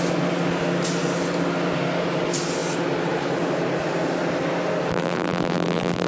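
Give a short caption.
Compressed-air spray gun spraying paint onto motorcycle parts, with short sharp hisses as the trigger is pulled.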